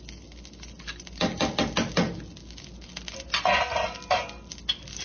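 Kitchenware clattering: a quick run of about five sharp clicks and knocks, then about two seconds later a louder clink that rings briefly, like dishes or utensils being handled and set down.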